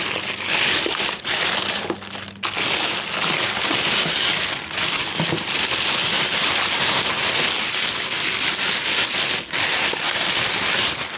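Packaging rustling and crinkling loudly as products are pulled out of a parcel by hand, in a dense run of crackles with a few short breaks.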